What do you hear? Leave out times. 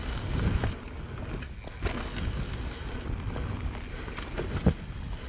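Mountain bike descending a dirt trail at speed: wind rushing over the camera microphone, tyres rolling over the dirt, and the bike rattling and knocking over bumps. The wind noise is heaviest in the first part and eases as the trail enters the woods.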